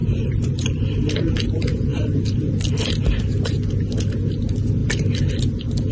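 Low, steady room hum with many faint, scattered clicks and rustles from hand and body movement while signing.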